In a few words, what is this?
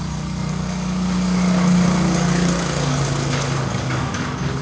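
engine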